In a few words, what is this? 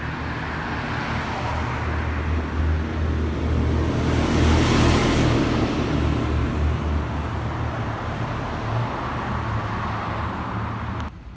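vehicle interior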